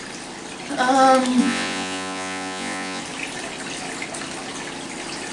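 Steady, even background hiss, with a short vocal sound from a person about half a second in.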